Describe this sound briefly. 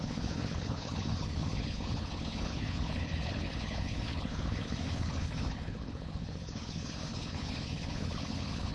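Large circular sawmill blade ripping lengthwise through a teak log: a loud, steady rasping cut over the hum of the motor driving the blade.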